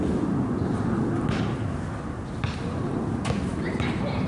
Rue des Amidonniers, Toulouse, France - Two guys play basketball
park, children playing, birds singing, crows
Two guys play basketball
Captation : Zoom H4N